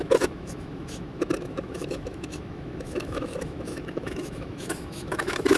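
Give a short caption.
Thin metal pick scraping and ticking against a carbon-fibre battery tray and hull as thickened epoxy is pushed into the seams: irregular light scrapes and clicks.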